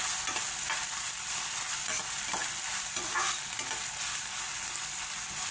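Chopped onion, capsicum and green chillies sizzling in ghee and oil in a kadhai, with a metal spatula scraping and knocking against the pan as the vegetables are stirred, a stroke every half second to second.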